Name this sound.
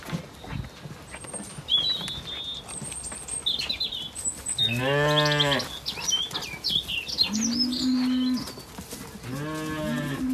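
sheep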